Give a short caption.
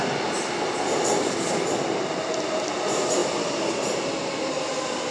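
Seoul Subway Line 7 electric train running into the station past the platform end, with a steady rumble of wheels on rail.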